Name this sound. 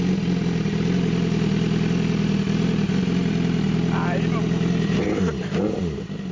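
motorcycle engine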